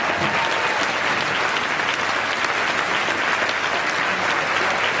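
Audience applauding: steady, dense clapping throughout.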